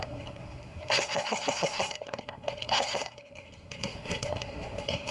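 Airsoft electric rifle firing rapid bursts: sharp clicks at about eight a second, one burst of under a second and a shorter one about a second later.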